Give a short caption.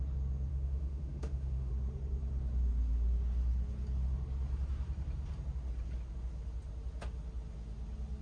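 Autosan Sancity M12LF city bus's diesel engine and drivetrain heard from the driver's cab while under way: a heavy low rumble whose pitch rises and falls several times as the bus accelerates and eases off.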